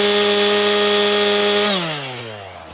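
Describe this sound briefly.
Stihl two-stroke chainsaw ripping a thick plank lengthwise at full throttle, its note high and steady.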